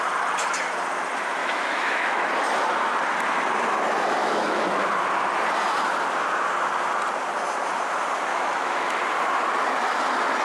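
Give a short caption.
Royal Canadian Pacific heritage passenger cars rolling past on steel rails.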